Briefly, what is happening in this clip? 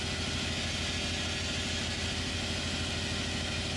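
An engine idling steadily.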